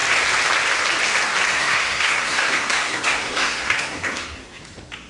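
Large audience applauding, the clapping dying away about four and a half seconds in.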